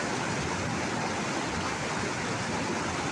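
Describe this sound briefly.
Fast, muddy river water rushing over rocks and small rapids: a steady, unbroken rush.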